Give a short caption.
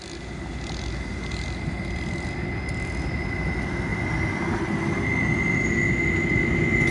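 Stadler FLIRT diesel-electric train accelerating away from a station: a rising whine as it gathers speed.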